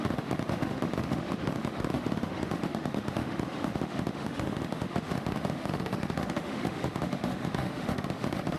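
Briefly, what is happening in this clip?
Diwali fireworks and firecrackers going off together: a dense, continuous crackle of many rapid pops at a steady level.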